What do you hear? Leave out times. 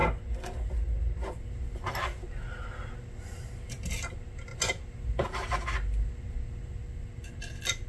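Scattered, irregular light clicks and taps of small metal parts and hand tools being handled while reassembling a diode laser engraver's module.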